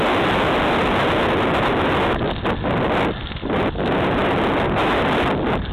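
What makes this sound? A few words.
wind noise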